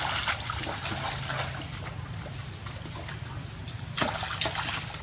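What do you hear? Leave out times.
Water sloshing and splashing as young macaques wade and play in a shallow muddy puddle.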